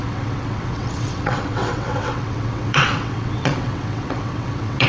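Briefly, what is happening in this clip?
Dinner knife cutting glacé cherries on a wooden chopping board.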